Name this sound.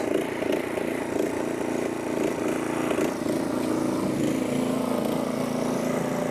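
engine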